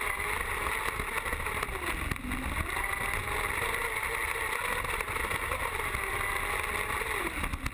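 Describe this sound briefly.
Carcross buggy's motorcycle engine running hard, close up, its pitch dropping and climbing back about half a dozen times as the driver lifts off and accelerates again through the corners.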